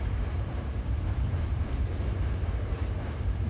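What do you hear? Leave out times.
Hankyu 8000 series commuter train running out of the station.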